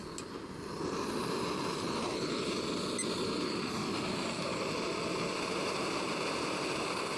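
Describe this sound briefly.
Gas canister backpacking stove being lit.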